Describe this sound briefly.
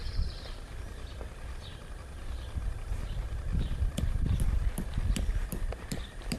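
Outdoor ambience: birds chirping now and then, with scattered low thumps and rumbles of footsteps on grass and handling of the camera.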